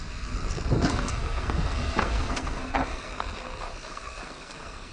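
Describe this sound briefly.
Canyon Neuron mountain bike riding downhill on grass and dirt: wind buffeting the microphone over the rolling tyres, with a few sharp clicks and rattles from the bike.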